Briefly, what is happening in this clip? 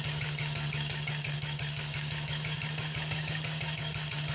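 1939 Lister D stationary engine, converted to run on paraffin, running steadily under load with rapid, even firing beats while belt-driving a Lister Bros. impeller blower.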